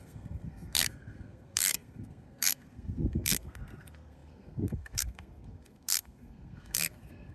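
Sharp plastic clicks from a toy spinning-disc launcher as its blue propeller disc is worked onto the shaft, about seven clicks roughly a second apart, with soft handling rubs between.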